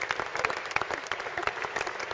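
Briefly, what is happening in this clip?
Audience applauding, many hands clapping in a dense, steady patter, with a few faint voices in the crowd.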